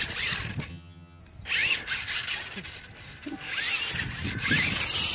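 Toy RC monster truck's electric drive motors and gears whining in several short bursts as it drives and rears up on grass, the pitch sliding up and down with the throttle, with a brief lull about a second in.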